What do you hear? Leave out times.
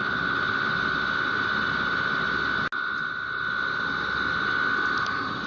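Large three-phase slip-ring induction motor for a ball mill, running with nothing on its shaft: a loud, steady whine with a strong high tone over a hum.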